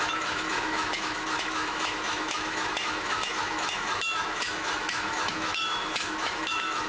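Hand hammer striking the white-hot end of a wrought iron bar against the anvil to upset it: a quick run of sharp metallic blows over a steady hum.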